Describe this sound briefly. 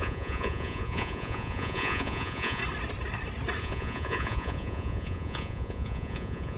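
Weight sled loaded with about 300 lb of steel plates being dragged on wet pavement: scattered sharp metal clanks and clicks from the plates and frame over a rough scraping.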